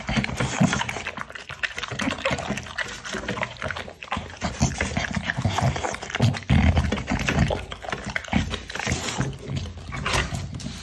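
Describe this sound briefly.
A short-nosed, bully-type dog eating soft food from a metal plate, with a busy, uneven run of chewing and licking noises as it clears the plate.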